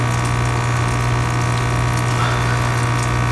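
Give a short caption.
Aquarium filter running: a steady low hum with water trickling.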